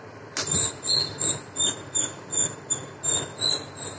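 A sharp click, then a steady run of short high-pitched chirping squeaks, evenly spaced at about two or three a second.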